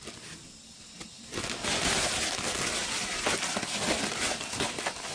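Woven plastic rice sack crinkling and rustling as it is bunched up and twisted shut, starting about one and a half seconds in with many quick sharp crackles.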